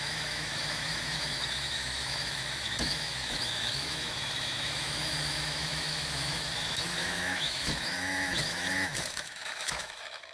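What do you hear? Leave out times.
Small battery-powered RC aircraft's electric motors and propellers whirring with a steady whine, heard from on board.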